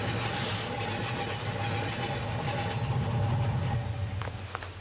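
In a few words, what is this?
coloured pencil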